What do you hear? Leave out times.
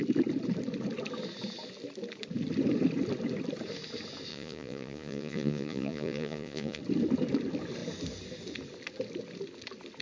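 Scuba diver breathing through a regulator underwater.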